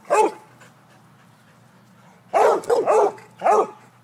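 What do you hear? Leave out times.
Basset hound barking: about a dozen short barks in loose clusters.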